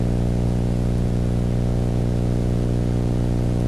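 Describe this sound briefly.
Steady electrical hum with a layer of hiss, unchanging throughout, with no programme sound over it.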